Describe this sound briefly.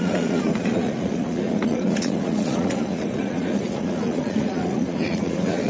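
Moving passenger train heard from inside the carriage: a steady low rumble of wheels on rails, with scattered sharp clicks.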